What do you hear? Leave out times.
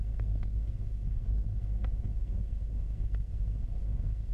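Beechcraft Bonanza's piston engine idling with the propeller turning slowly, a steady low rumble heard from the cockpit.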